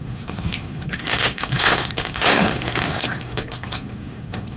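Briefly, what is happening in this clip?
Foil wrapper of a UFC trading-card pack being torn open and crinkled.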